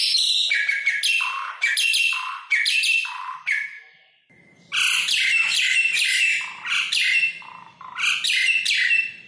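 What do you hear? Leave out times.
Asian pied starling (jalak suren) singing.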